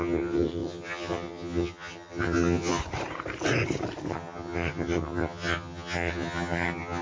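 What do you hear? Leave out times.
An aggressive dog on a leash growling in short, irregular bursts.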